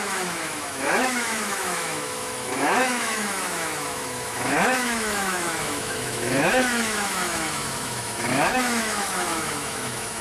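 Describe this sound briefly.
The Bidalot WR 50cc's tuned Derbi two-stroke single running on a roller dyno. It is held at high revs with the pitch creeping up.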